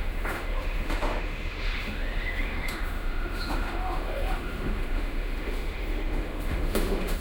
中山區永安里, Taipei city - soundwalk
Walking on the road, Then enter the restaurant, Traffic Sound, Binaural recordings, Zoom H4n+ Soundman OKM II